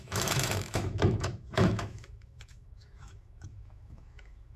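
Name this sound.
impact wrench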